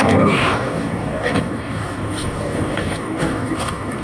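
A person climbing into a rusty metal ride car: a short loud noise right at the start, then faint shuffling and handling noise with a small click about three seconds in.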